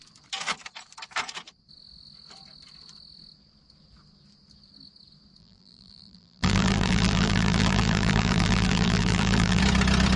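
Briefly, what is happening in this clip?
Insects trilling steadily in quiet stretches, with scattered clicks and knocks.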